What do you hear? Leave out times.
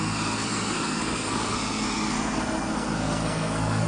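Large farm tractor diesel engines running hard under load, pulling a mired tractor out of deep mud.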